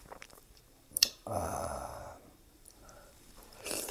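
Close-miked mouth sounds of a man eating soft buckwheat dhido by hand: a sharp click, then a louder mouth sound lasting about a second. A wet bite comes near the end as another handful goes into his mouth.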